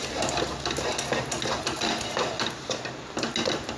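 Spoon scraping and clinking against a metal pan as thick, sticky rice-flour dough is stirred and pressed around it, with irregular clicks a few times a second.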